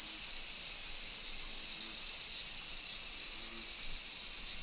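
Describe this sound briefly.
Chorus of summer cicadas in the surrounding trees, a steady, high-pitched shrill drone that holds unbroken throughout.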